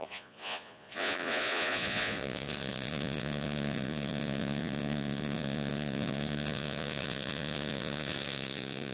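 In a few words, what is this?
riding mower engine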